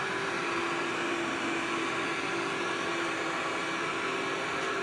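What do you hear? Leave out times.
Upright vacuum cleaner with a clear dust canister, running steadily while pushed back and forth over carpet.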